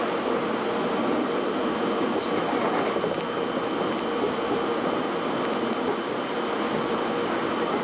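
Interior of a Korail 311000-series electric subway car running at speed: steady rolling noise of the wheels on the rails, with a faint steady whine over it.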